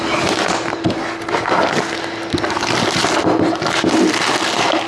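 Hands handling and opening a sealed paperboard trading-card box: irregular scrapes, taps and rustling of the cardboard, busiest a few seconds in.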